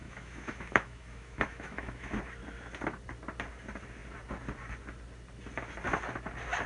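Inflated blue vinyl alien inflatable being handled and turned over, its skin squeaking and crinkling in a run of short rubs and ticks. A sharp snap comes about a second in, and the rubbing grows busier near the end.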